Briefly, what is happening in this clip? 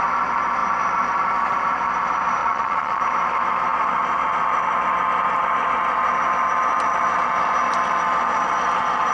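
Athearn Genesis HO-scale SD60E model locomotive running on the track, its factory Tsunami 2 sound decoder playing a steady diesel engine sound through the small onboard speaker, with a thin high whine over it. The sound grows slightly louder as it goes.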